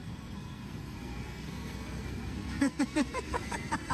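Street traffic noise: a steady low rumble of road vehicles, with a man's voice breaking in about three seconds in.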